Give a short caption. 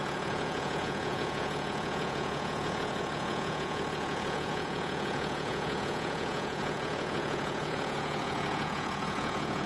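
Fiat 180-90 tractor's freshly rebuilt six-cylinder turbo diesel idling steadily, heard close at the open engine bay.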